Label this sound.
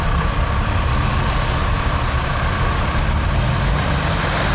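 4x4 engine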